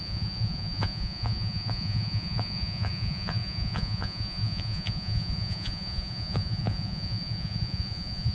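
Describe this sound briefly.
A knife blade chopping into a wooden stick.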